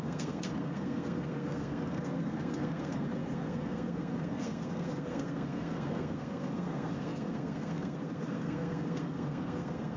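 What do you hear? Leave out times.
Steady cabin noise inside an Airbus A380-842 at cruise: a loud, even rumble of airflow and the Rolls-Royce Trent 972 engines, with a faint steady hum over it and a few faint clicks.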